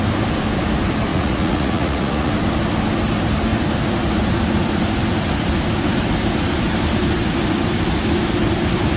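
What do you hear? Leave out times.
Steady rush of water pouring over a partly frozen waterfall, half open and half iced over.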